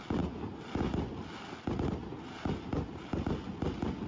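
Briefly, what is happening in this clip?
Fireworks display.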